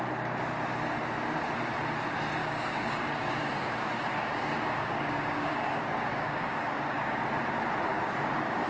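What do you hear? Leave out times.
Steady road traffic noise: a continuous wash of passing vehicles with no single event standing out.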